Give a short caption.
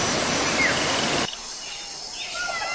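Steady rush of a waterfall pouring into a pool.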